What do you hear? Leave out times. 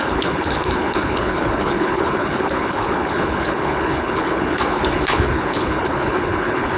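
Hands working a wet multani mitti (Fuller's earth) paste in a plastic bowl.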